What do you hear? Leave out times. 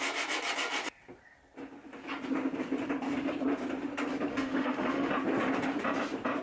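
Wood being sanded by hand with a sanding block.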